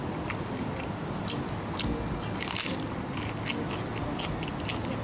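Close-up wet eating sounds of raw marinated crab being bitten and chewed: many small sharp clicks and squishes, with a louder wet burst near the middle.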